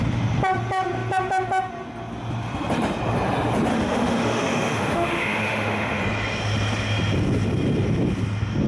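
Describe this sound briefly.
HŽPP 7121-series diesel multiple unit running as it approaches, its engine humming steadily under road and track noise.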